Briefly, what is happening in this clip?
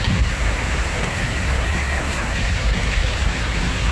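Steady rain falling onto puddled ground, with a low rumble underneath.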